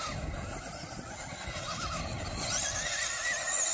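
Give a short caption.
Traxxas Rustler VXL 2WD's brushless motor running on a 3S LiPo: a high whine that swings up and down in pitch with the throttle as the truck drives on dirt.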